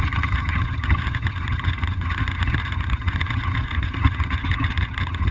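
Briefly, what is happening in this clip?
Mountain bike rolling fast down a gravel road, heard from a camera mounted on the bike: a loud, steady rumble of wind on the microphone mixed with the grainy noise of tyres on loose gravel.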